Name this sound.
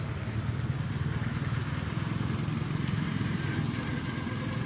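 rumble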